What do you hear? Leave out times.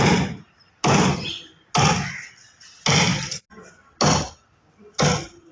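Axe blows chopping into a tree trunk.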